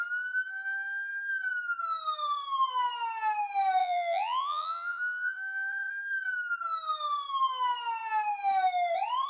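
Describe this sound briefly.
Police siren wailing.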